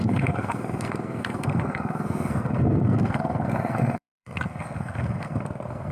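A small engine running steadily, with scattered clicks and knocks over it; the sound cuts out for a moment a little past the middle.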